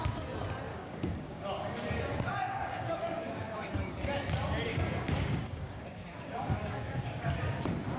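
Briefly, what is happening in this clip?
Handball game on a hardwood gym floor: the ball bouncing, shoes squeaking in short high chirps, and players calling out, all echoing in a large gymnasium.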